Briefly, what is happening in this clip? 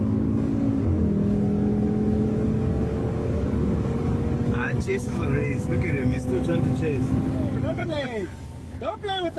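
Car engine running while driving.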